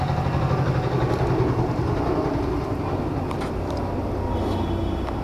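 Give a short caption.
Yamaha MT-15's single-cylinder engine idling steadily, with an even pulsing beat.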